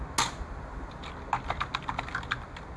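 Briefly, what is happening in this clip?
Computer keyboard typing: scattered key clicks.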